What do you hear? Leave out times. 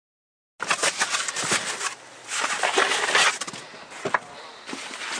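Rustling and sharp clicks of hunting gear being handled in a canvas bag of shotgun shells.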